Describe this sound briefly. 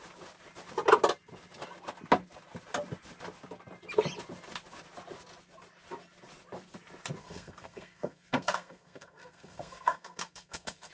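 Wet string mop being pushed and scrubbed over a tiled floor: soft irregular swishing and scraping, with a few sharper knocks.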